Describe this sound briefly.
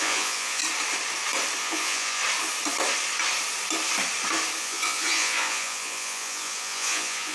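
Vegetables sautéing in oil in an aluminium pressure cooker, sizzling steadily, while a ladle stirs and scrapes against the pot.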